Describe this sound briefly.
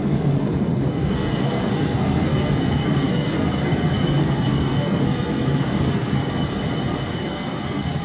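Steam locomotive working.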